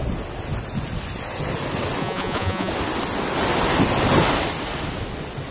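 Small sea waves washing up on a sandy beach, swelling to a louder wash about three and a half seconds in, with wind buffeting the microphone.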